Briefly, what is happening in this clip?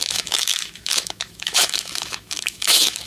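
A foil wrapper of a 2010-11 Panini Playoff Contenders basketball card pack being torn open by hand.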